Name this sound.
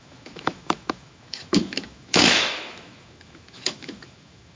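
paintball gun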